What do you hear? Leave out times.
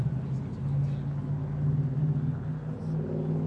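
Dodge Challenger Hellcat's supercharged V8 pulling away at low speed, a deep exhaust rumble that swells several times with light throttle.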